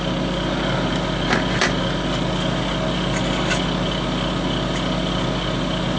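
Steady background hum of a workshop, with a single sharp click about one and a half seconds in.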